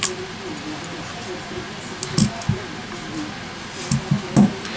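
Metal tweezers clicking on a disassembled smartphone's internals, and the opened phone being handled on a silicone repair mat. A scattered handful of small clicks and soft knocks, the loudest near the end.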